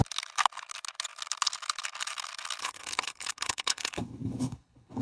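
Thin clear plastic blister packaging crackling and crinkling in a dense run of small clicks and rustles as it is pried open and pulled apart by hand.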